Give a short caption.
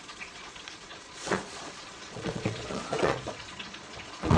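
Whiting fish deep-frying in oil in a lidded pot, a steady sizzle, broken by a few sharp clinks of a utensil against a bowl.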